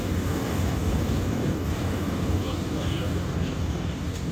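Steady low outdoor rumble with a few faint, short bird chirps.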